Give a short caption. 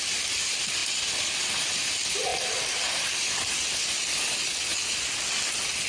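A mixed flock of sheep and goats bleating now and then.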